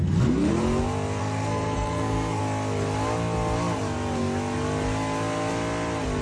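Carbureted 5.3-litre V8 of an old bracket race car, heard from inside the cabin while driving. It revs up over the first second, then holds a steady engine note with a couple of brief dips in pitch a few seconds in.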